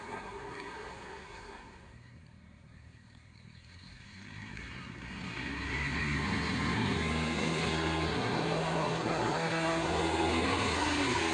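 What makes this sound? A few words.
propeller aircraft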